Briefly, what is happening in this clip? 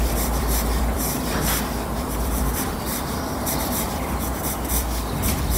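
Graphite pencil scratching across drawing paper in quick, irregular sketching strokes, faint.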